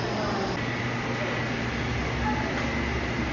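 Steady mechanical hum and hiss, with a faint thin high tone that comes in about half a second in.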